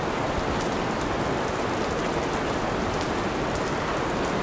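Steady rain falling, with faint scattered drop ticks.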